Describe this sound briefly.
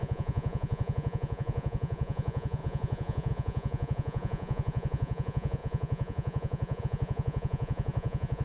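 ATV engine running steadily, its firing pulses dense and even throughout.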